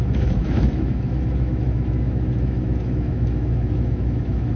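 Diesel truck's engine and tyres heard from inside the cab while driving, a steady low rumble, with a brief rush of noise about half a second in.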